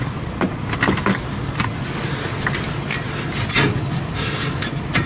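A 2013 Lincoln Navigator's brake caliper being wiggled and pulled off the rotor by hand: a series of irregular light metallic clicks and knocks.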